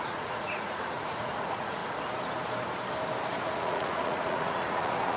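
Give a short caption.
A crowd of wild bees buzzing steadily at their nest, many wings humming together at slightly shifting pitches.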